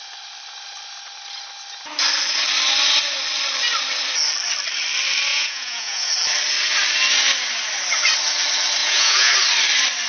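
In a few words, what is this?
angle grinder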